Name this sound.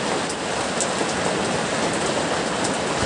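rain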